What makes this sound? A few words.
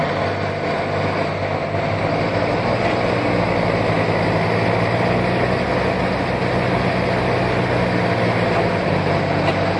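diesel engine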